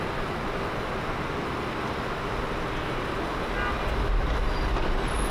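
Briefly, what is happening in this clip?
Steady low engine rumble with a faint hum.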